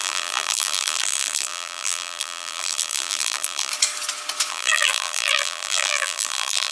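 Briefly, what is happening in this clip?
Irregular light metallic clicks, taps and small rattles as a motherboard and its screws are fitted against the standoffs of a steel PC case, over a faint steady tone.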